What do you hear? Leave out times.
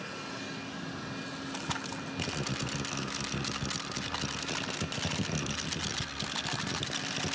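Hoover Jovis cordless handheld vacuum running on its low setting with the rotating brush head, a steady motor whine under a dense crackle of debris rattling up the nozzle.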